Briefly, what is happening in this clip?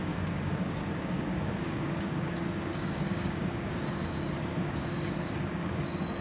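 Kitchen work over a steady rushing noise.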